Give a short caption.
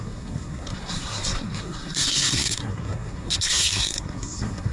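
Fishing reel being cranked against a peacock bass fighting deep on the line, its gears ratcheting steadily. Several brief hissing rushes come in between.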